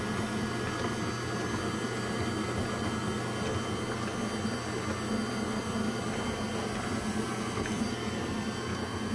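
KitchenAid Classic stand mixer running steadily, its wire whip beating creamy cookie batter in the stainless steel bowl.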